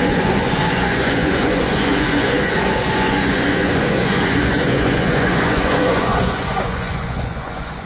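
ICE high-speed electric train running along the rails: steady rumbling wheel-and-rail noise with a few steady tones over it, dropping away about six and a half seconds in.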